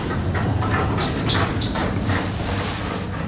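Low, steady hum inside a lift car, with faint scattered clicks.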